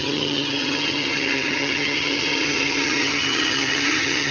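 Power washer running, its pump humming steadily under a hissing jet of soapy water sprayed into the holes of a steel vehicle frame; it cuts off suddenly at the end as the spray stops.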